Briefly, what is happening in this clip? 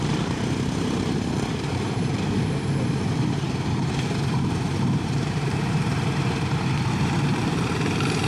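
A pack of racing riding lawn mowers with small Briggs & Stratton engines running together at once, a loud steady drone of several motors.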